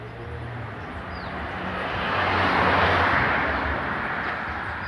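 A vehicle passing by: a wash of noise that swells to its loudest about three seconds in and then fades away.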